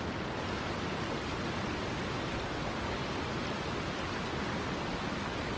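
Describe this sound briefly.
Rushing water of a rocky mountain stream: whitewater rapids and a small cascade pouring over boulders, a steady, unbroken rush.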